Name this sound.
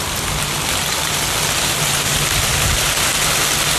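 leaves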